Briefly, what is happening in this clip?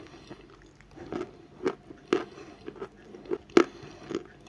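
A person biting and chewing a lump of natural chalk close to the microphone.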